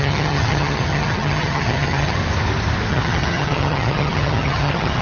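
Steady outdoor background noise: a low rumble with an even hiss over it, no distinct events.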